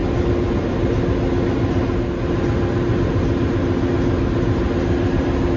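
Steady drone of ship's engine-room machinery: a constant hum over an even rumbling noise, unchanging throughout.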